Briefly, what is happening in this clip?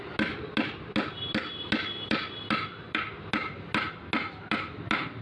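Hammer driving nails into a wooden frame.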